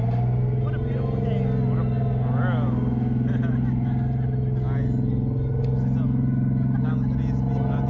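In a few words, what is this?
boat engine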